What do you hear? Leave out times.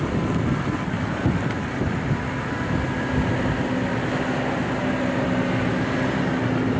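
John Deere 6130R tractor's four-cylinder diesel engine running steadily while the tractor is driven.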